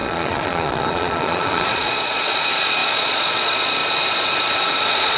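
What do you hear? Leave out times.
F-35 fighter's single Pratt & Whitney F135 jet engine running on the ground, a steady rushing noise with a high whine.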